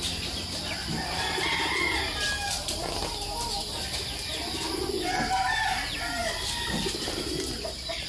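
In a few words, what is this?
chicken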